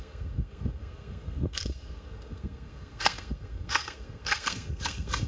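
Airsoft AK-pattern rifles firing shots one at a time, each a sharp snap. The shots come at irregular intervals, several in quick succession in the last two seconds.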